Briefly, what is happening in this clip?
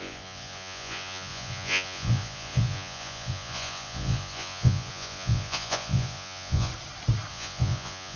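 Diced vegetables frying in a non-stick pan, with a faint sizzle.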